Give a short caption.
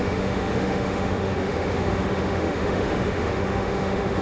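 Inboard diesel engine of a Yanmar 52-foot boat running steadily underway, with water rushing past the hull and churning in the wake.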